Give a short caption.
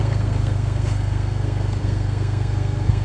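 Small motorbike engine running steadily at low speed.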